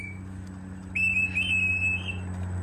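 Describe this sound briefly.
High whistling in two bouts over a steady low hum.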